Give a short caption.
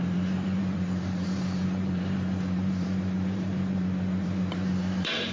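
Steady low hum throughout.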